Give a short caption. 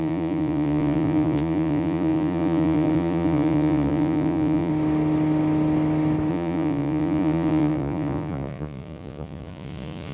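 Boat's outboard motor running at a steady speed over wind on the microphone and water rushing past the hull.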